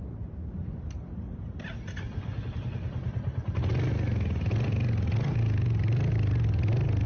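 Royal Enfield Hunter 350's single-cylinder engine and exhaust running, then revved up much louder from about three and a half seconds in and held there with a pulsing throb.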